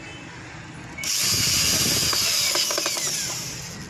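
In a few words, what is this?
cordless drill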